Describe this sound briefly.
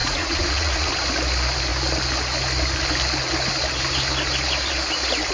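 Creek water trickling steadily, with crickets chirping throughout.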